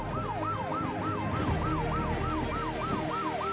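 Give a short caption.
Fire truck siren on a fast warble.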